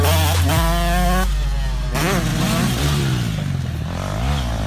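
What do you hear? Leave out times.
Motocross dirt bike engines revving on the track, the pitch climbing and dropping again and again as the throttle opens and closes.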